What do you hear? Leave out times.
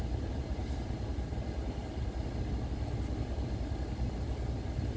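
Car driving along a road: a steady low rumble of engine and tyre noise.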